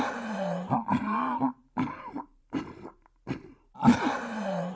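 A person's voice in short pitched vocal phrases with brief gaps. The same opening phrase comes again about four seconds in, like a looped audio clip.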